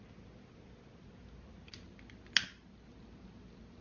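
A few faint ticks, then one sharp, loud click about two and a half seconds in, over quiet room hiss.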